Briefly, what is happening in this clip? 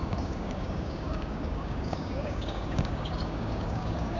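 A football being kicked on an artificial pitch: a few short thuds.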